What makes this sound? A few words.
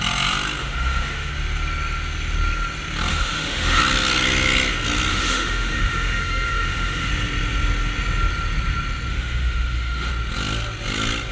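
UTV engine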